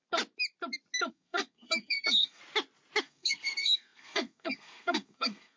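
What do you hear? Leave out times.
Male peregrine falcon calling in courtship display while bowing on a gravel scrape ledge.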